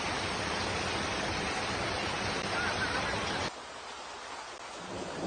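Heavy rain and floodwater rushing through a street: a loud, steady hiss that cuts off abruptly a little past three and a half seconds in. After a quieter moment, a deeper rush of flowing water builds near the end.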